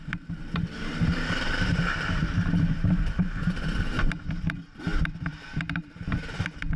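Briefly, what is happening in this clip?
Dirt bike engine running at low, uneven revs, heard from a camera on the rider, with many sharp knocks and rattles as the bike rides over the rough track.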